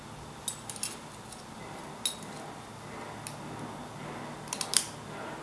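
Steel concealed cabinet hinge and its butterfly mounting plate clicking and clinking as they are handled, with several light, sharp metal clicks a second or so apart. A quick cluster of clicks about four and a half seconds in, the loudest, comes as the hinge arm is fitted onto the plate.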